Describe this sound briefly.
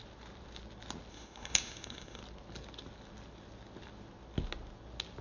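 Wooden spatula kneading sticky, freshly cooked glutinous rice (mochi) dough in a glass bowl: soft sticky scraping and pulling sounds, broken by a few sharp knocks of the spatula against the glass.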